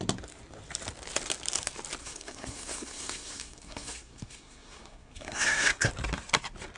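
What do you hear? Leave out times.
Sealed cardboard box of football trading cards being torn open, with crinkling wrapping and sharp cardboard rips.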